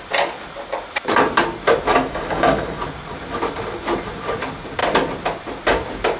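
Screws being fitted by hand to secure a furnace blower assembly in its sheet-metal cabinet: irregular light clicks and scrapes of metal on metal.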